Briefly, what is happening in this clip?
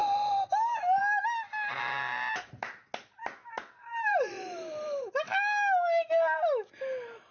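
A young woman squealing and shrieking with excitement: long, very high-pitched wordless cries that glide up and down.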